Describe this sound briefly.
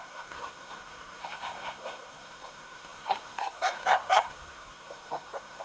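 A flock of domestic geese honking in short, scattered calls.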